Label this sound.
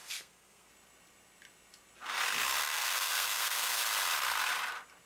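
rotary tool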